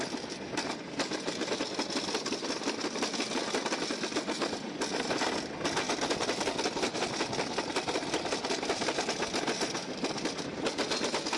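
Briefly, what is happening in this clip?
Summer toboggan sled running fast down a metal trough track: a loud, continuous rattling rumble of the sled in the channel.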